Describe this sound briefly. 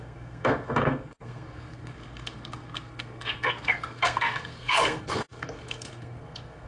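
Cleaning products being squirted, poured and sprinkled into a sink.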